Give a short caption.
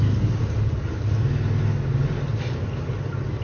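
Aquarium aeration: air bubbling steadily up through the tank water over a steady low hum.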